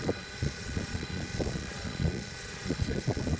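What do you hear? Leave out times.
Wind buffeting the microphone in uneven gusts.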